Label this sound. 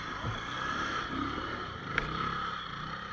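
motorcycle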